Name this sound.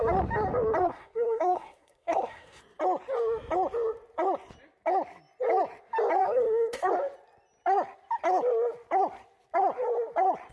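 dog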